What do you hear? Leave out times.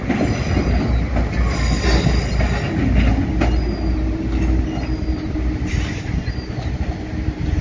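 A Northern Ireland Railways CAF diesel multiple unit running away along the track, its engine and wheel rumble slowly fading.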